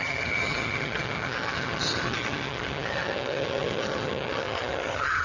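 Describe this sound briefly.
Ice hockey play: a steady scraping haze with scattered sharp knocks of sticks and puck.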